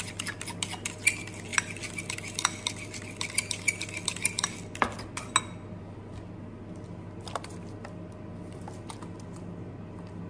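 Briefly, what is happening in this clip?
Fork whisking eggs in a ceramic bowl.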